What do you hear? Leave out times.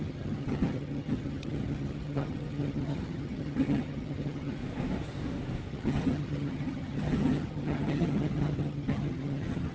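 Moving passenger train heard from inside the car: a steady low rumble with irregular clicks and knocks as the wheels pass over rail joints.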